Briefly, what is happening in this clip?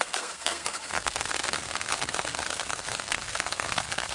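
Steady rain falling, a dense crackle of drops.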